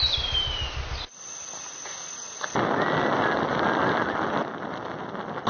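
Wind buffeting the microphone on a moving motorcycle, in several cut-together stretches: low engine pulsing under it in the first second, a brief quieter stretch, then steady wind noise that grows louder near the end.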